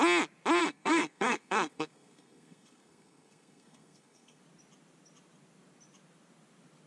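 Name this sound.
duck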